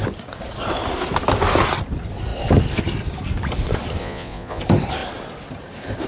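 Two sharp knocks about two seconds apart as a person climbs out of an inflatable tender onto the side of a moored boat, over wind noise.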